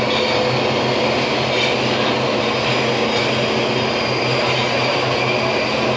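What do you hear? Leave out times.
Budapest Metro line 4 train (Alstom Metropolis) running through a tunnel, heard from inside: a steady rumble of wheels on rail over a constant low motor hum, with a few faint higher squeals from the wheels.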